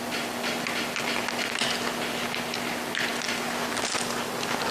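Vinyl tint film crackling and ticking as it is pulled and trimmed with a hand knife along the tail light edge. The sound is scattered sharp clicks with a short crackly stretch about four seconds in, over a faint steady hum.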